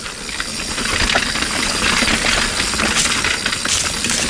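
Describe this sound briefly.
Steel hardtail mountain bike (Norco Torrent HT) rolling down a wet trail: steady tyre and trail noise with rattling and sharp knocks from the bike over bumps.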